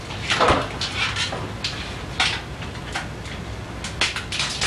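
Scattered knocks, clicks and rustles of kitchen things being handled as an ingredient is fetched. The loudest comes about half a second in with a brief falling squeak.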